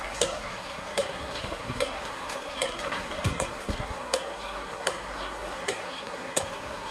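Slow-moving passenger train at a platform with a low rumble and a regular sharp ticking, about one tick every three-quarters of a second.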